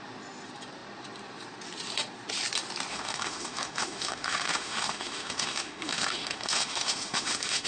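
Gift wrapping paper rustling and crinkling as sheets are handled and spread out, a faint run of irregular crackles starting about one and a half seconds in and dying away near the end.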